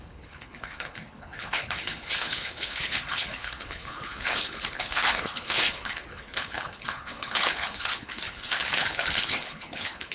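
Foil trading-card pack being handled and torn open, its wrapper crinkling and the cards inside rustling and sliding in a dense, irregular run of crackles.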